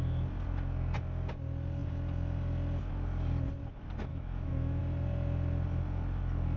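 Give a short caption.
Kubota KX040 mini excavator's diesel engine running steadily under load, with a hydraulic whine that rises and falls away several times as the boom and bucket move. A few sharp knocks are heard.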